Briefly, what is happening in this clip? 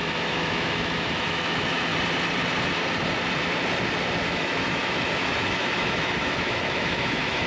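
Triumph Speed Triple 1200 RS's inline three-cylinder engine running at a steady cruise under a constant rush of wind and road noise.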